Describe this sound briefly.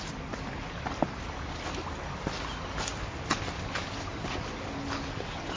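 Footsteps of a person walking along a dirt path through dense undergrowth, with frequent short crackles and brushes as feet and body push through leaves and stems.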